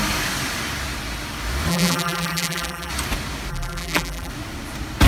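Audi A5 engine blipped twice, its pitch rising at the start and again about two seconds in. A sharp click follows, then a loud thump near the end as a car door is shut.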